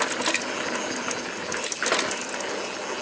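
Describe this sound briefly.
Santa Cruz 5010 mountain bike rattling and clicking as it rolls over dirt singletrack.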